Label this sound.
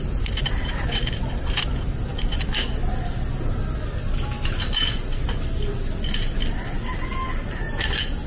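tools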